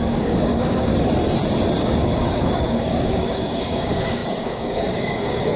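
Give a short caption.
N700A Shinkansen train pulling out and rolling past, its wheels clattering on the rails with thin high-pitched squeals and whines over the noise.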